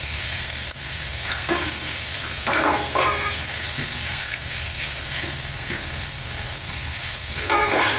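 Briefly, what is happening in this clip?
Diced steak searing and sizzling steadily on a smoking-hot steel flat-top griddle, with repeated scrapes and clicks of a metal spatula and fork against the griddle surface as the meat is spread and turned.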